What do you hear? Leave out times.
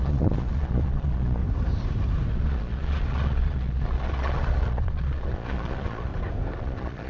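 Wind buffeting the microphone of a skier moving downhill, a steady heavy rumble, with the hiss and scrape of skis carving on packed snow in repeated turns.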